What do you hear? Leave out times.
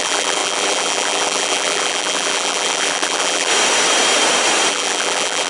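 Waterfall and river water rushing in a steady, unbroken wash of noise, with a faint steady high-pitched tone above it.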